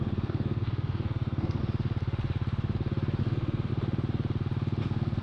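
Small motorcycle engine running steadily while riding, its exhaust pulses fast and even.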